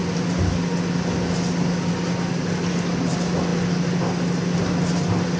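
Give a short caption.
Ceiling fan running overhead: a steady, low electrical hum over a faint even whoosh of air.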